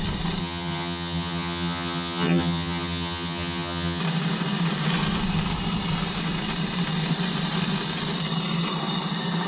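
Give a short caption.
Hand-held soldering torch burning with a steady hiss while it heats a copper pipe fitting being soldered.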